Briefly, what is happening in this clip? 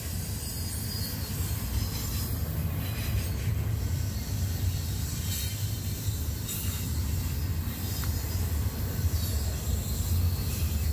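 Double-stack intermodal container train rolling past close by: the steady low rumble of the well cars, with high-pitched squealing and hissing of steel wheels on the rail.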